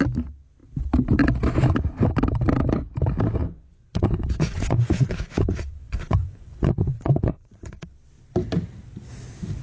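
Tongue-and-groove pliers clamping and working a Jeep Wrangler YJ wiper linkage socket onto its ball stud through the cowl opening. Irregular clicks, knocks and scraping of metal on metal and plastic come in several spells, with a low rumble of handling underneath.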